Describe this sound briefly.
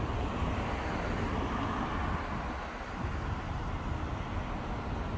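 Steady street traffic noise with a low, continuous engine hum.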